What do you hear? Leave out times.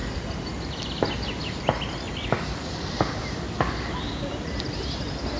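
Duck quacking.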